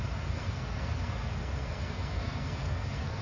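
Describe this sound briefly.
Steady low background hum.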